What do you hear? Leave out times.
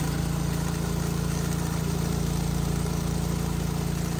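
Honda GX690 V-twin engine on a pressure washer running steadily at full throttle with the choke out, just after a key start.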